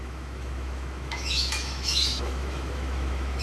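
Bird squawking in short high-pitched calls, two close together and a third near the end, over a steady low hum.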